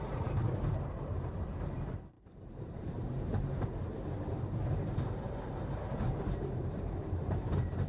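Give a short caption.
Train running along the track: a steady rumble with the clickety-clack of wheels over the rail joints.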